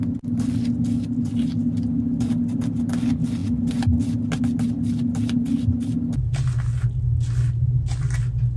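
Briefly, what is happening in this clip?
Plastic fine-tooth comb drawn again and again through a doll's wet nylon hair, many small irregular clicks and scratches over a low steady hum.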